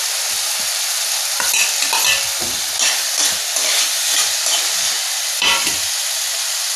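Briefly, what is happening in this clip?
Chopped food frying in a metal pan, with a steady sizzle throughout.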